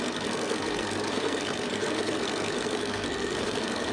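Bernina sewing machine running steadily at speed, couching a red cord onto fabric with a decorative stitch.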